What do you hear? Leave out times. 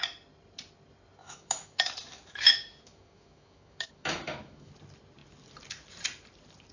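A metal spoon clinks and scrapes against a glass mixing bowl as a sticky granola mixture is scraped out.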